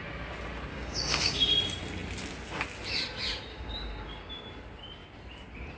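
Small birds chirping, with a run of short high notes stepping down in pitch over the last couple of seconds. There are a few soft rustles and knocks along with them.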